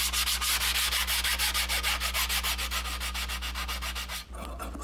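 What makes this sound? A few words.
sanding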